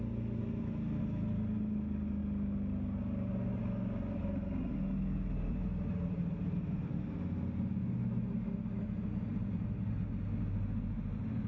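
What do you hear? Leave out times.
Turbocharged Harley-Davidson V-Rod's 1250 cc liquid-cooled V-twin running loud under load on a chassis dyno during a tuning run.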